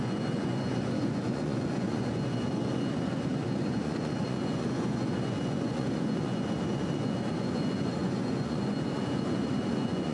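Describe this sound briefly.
Steady cabin noise of an Embraer ERJ-135 regional jet climbing out: an even, low rush from its two rear-mounted Rolls-Royce AE 3007 turbofans and the airflow, with a faint high engine whine held at a steady pitch.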